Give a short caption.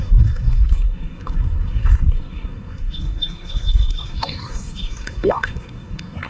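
Small lake waves lapping and splashing irregularly against shoreline rocks.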